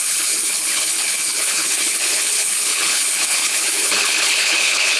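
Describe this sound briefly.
Homemade grain grinder, a blade spun by an angle grinder motor inside a stainless steel pot, running at full speed and chopping dry corn kernels that rattle against the pot with a steady whine.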